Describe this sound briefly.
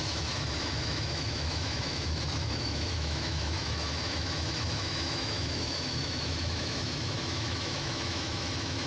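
Heavy diesel engine of a mining dump truck running steadily under way, heard from the truck's open deck beside the cab.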